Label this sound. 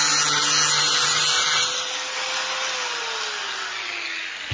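power tool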